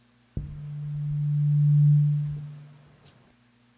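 A low, steady, pure hum that starts with a click about half a second in, swells until it is loud, then fades away before the end.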